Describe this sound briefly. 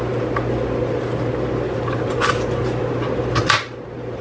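A chef's knife chopping cabbage on a plastic cutting board: separate sharp knocks of the blade on the board at irregular intervals.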